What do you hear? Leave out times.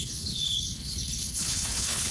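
Rustling and brushing noise of movement through forest undergrowth.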